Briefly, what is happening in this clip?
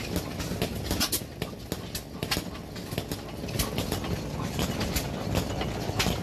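Foos Jr. 6 hp hit-and-miss engine running, with many sharp, irregularly spaced clicks over a low rumble.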